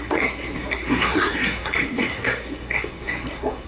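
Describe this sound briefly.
A person chewing a mouthful of turkey sandwich, with soft irregular mouth clicks.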